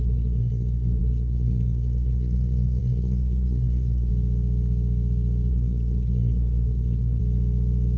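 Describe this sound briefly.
Subaru Crosstrek's flat-four engine idling steadily through a Nameless Performance 5-inch muffler: an even, low drone from the exhaust with no revving.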